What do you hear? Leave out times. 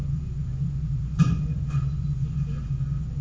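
Steady low mechanical hum or rumble.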